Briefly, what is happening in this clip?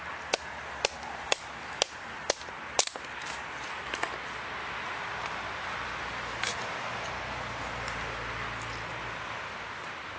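Hammer blows on steel at the anvil while forging a knife.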